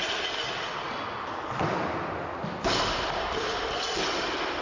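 Barbell with rubber bumper plates dropped onto a lifting platform. Two heavy thuds about a second apart, the second the loudest, then a lighter knock as it bounces and settles, echoing in the hall.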